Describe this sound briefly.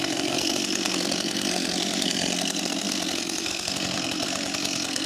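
Husqvarna 560 XP two-stroke chainsaw engine, blipped up and down over and over.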